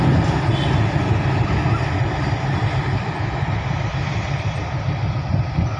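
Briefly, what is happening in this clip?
WDG3A diesel locomotive running past with a steady low engine rumble and the clatter of its train of loaded flat wagons on the rails.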